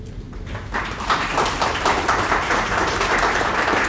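Audience applause: a few scattered claps that swell about a second in to steady clapping from many hands.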